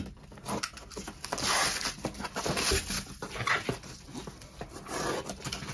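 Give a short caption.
Thin black plastic courier mailer being torn open and crinkled by hand: a run of irregular rips and rustles.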